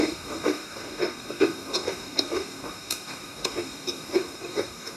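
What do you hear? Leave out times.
Close-miked eating sounds.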